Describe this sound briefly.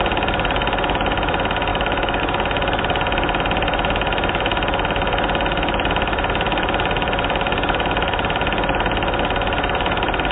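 A steady mechanical hum with many fixed tones and an even rush beneath, holding the same pitch and level throughout.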